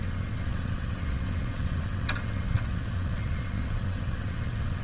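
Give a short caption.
Diesel engine of a 2014 JCB 8016 mini excavator running steadily.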